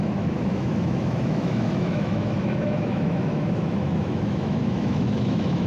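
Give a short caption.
Go-kart engines running as several karts lap a track in a large indoor hall, a steady loud drone whose pitch rises and falls as karts accelerate and pass.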